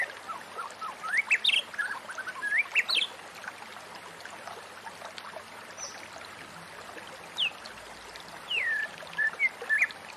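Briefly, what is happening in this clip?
White-rumped shama singing: three bursts of rapid, varied whistles, chirps and quick runs of notes, with short pauses between them.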